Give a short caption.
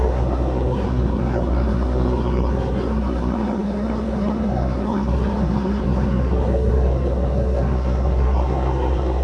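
Old tractor's engine running steadily as the tractor drives along, heard from inside its cab.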